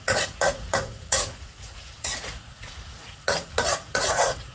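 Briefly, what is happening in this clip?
Frog pieces sizzling in oil in a metal wok.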